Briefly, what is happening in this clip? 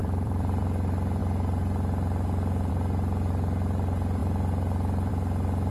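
Gorenje UseLogic front-loading washing machine in its 1400 rpm final spin with a very unbalanced load: a loud, steady hum from the drum and motor.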